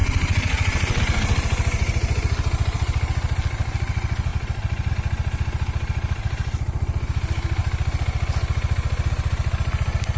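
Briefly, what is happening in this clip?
Bajaj Dominar 400's single-cylinder engine, just started, running through an aftermarket Akrapovic slip-on muffler fitted to the stock pipe.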